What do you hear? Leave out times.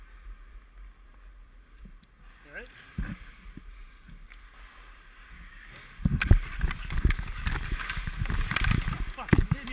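Ice hockey skates scraping and carving on the ice, with sharp clicks of sticks and pucks in a rink.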